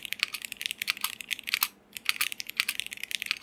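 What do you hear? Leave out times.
Typing on a stock Monsgeek M1 mechanical keyboard with Cap v2 Milky switches.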